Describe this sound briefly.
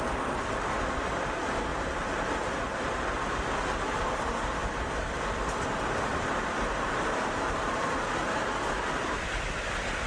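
Steady road and wind noise inside a car driving at speed, mixed with the rumble of a long freight train rolling alongside on its rails.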